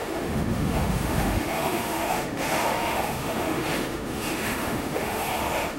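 Pencil sketching on paper: a run of soft, scratchy strokes with a few short pauses between them.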